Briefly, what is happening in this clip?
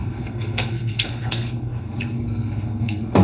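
Scattered crunches and clicks of rolled tortilla chips and Cheetos being handled and eaten, over a steady low hum.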